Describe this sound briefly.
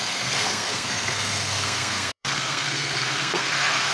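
Chicken pieces sizzling and frying in a metal karahi over a gas flame while a spatula stirs and scrapes them.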